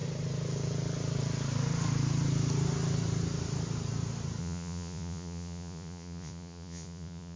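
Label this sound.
vehicle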